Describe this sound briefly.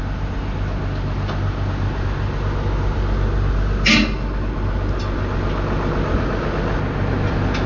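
Diesel engine of a 22-ton JCB JS220 crawler excavator running steadily with a low hum.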